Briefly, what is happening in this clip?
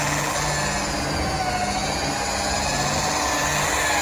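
Electric rotary polisher running, its motor whine wavering in pitch as the pad is worked over cutting compound on a tractor's plastic bonnet.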